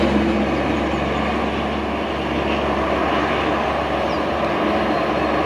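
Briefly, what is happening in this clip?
A train's passenger coaches rolling past on the track.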